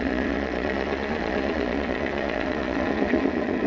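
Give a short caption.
Metal lathe running with a milling cutter in the chuck, taking a small cut off a workpiece clamped in the tool post.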